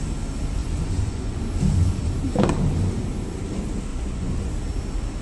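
A steady low hum with a constant background hiss, with a short voice-like sound about halfway through and a voice starting right at the end.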